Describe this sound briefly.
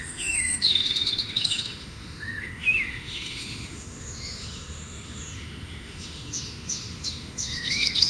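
Songbirds chirping and singing, with rapid trills and short rising whistles over a faint steady hiss.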